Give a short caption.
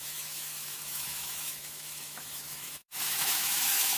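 Pork belly and red curry paste sizzling steadily in a non-stick frying pan as they are stirred with a silicone spatula.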